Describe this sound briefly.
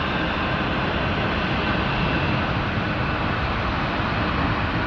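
Jet airliner's engines on landing.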